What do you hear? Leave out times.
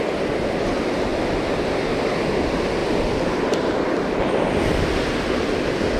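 Steady rush of fast-flowing aqueduct water, with wind buffeting the microphone.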